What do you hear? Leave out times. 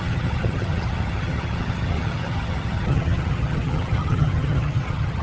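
Wind buffeting the microphone over small waves washing on a sandy shore.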